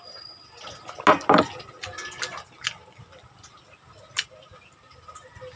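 A person drinking water from a glass, with two loud, sharp knocks in quick succession about one and a half seconds in, followed by soft mouth clicks and small ticks of eating.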